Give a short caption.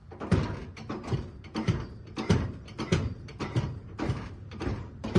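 Irregular metallic clunks, knocks and scrapes as a steel convertible rocker panel assembly is raised on a floor jack and worked into place against the car body.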